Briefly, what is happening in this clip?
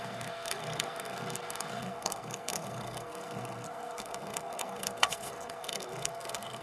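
Small Phillips screwdriver backing out the screws that hold a laptop's fan and heatsink assembly, with scattered light clicks and taps of metal and plastic.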